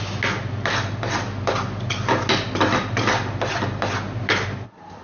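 A utensil scraping and stirring through thick, sticky plantain halwa mixture in a pan, in quick repeated strokes about three a second, with a steady low hum beneath; the stirring stops shortly before the end. The halwa is at its last stage, cooking down in ghee until nearly set.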